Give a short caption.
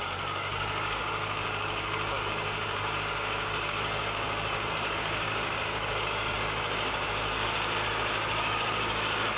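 Farm machinery running steadily. First a sod harvester's engine and conveyor with a wavering whine.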